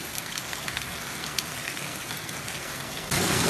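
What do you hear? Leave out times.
Steady heavy rain falling on broad-leaved garden plants, a dense hiss speckled with individual drop hits.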